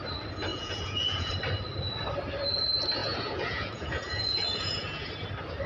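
Indian Railways goods train's wagon wheels squealing as the rake rolls past, with several thin high-pitched tones that come and go over a steady low rumble and a few light knocks of wheels on the rails.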